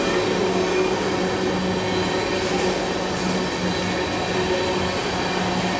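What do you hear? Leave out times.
Tank cars of a freight train rolling past on steel rails: a steady, loud rumble of wheels on track with a constant hum running through it.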